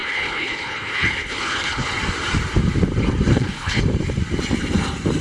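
Pilatus PC-24 business jet landing, its two Williams FJ44 turbofans giving a hissing jet whine as it passes on short final and settles onto the runway. Wind buffets the microphone with a gusty low rumble that grows louder in the second half.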